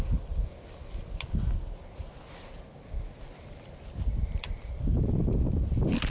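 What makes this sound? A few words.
wind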